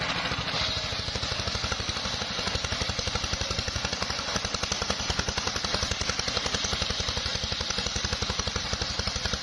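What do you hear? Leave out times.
A homemade circular-saw bench, driven by a stationary engine, running steadily with a dense, rapid engine pulse as its blade rips mahogany log sections into beams.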